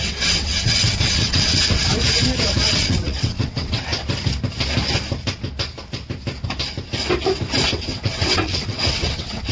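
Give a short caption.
Wet clay rubbing under the hands on a spinning potter's wheel.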